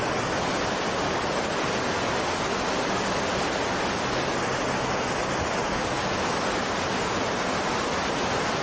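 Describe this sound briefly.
Tsunami floodwater rushing inland, carrying masses of wooden debris: a steady, loud rush of water.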